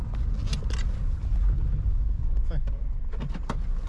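Car running, heard from inside the cabin as a steady low rumble, with a few short clicks.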